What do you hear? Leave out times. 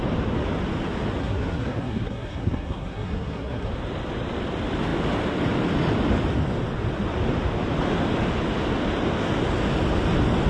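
Ocean surf breaking and washing over jetty rocks.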